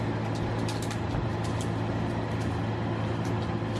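Skid steer loader's engine running at a steady drone while it pulls shrubs out of a planter bed on a taut chain, with scattered light clicks over it.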